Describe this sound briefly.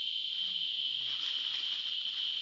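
Steady, high-pitched chorus of insects buzzing without a break in dry forest. A few faint clicks sound over it.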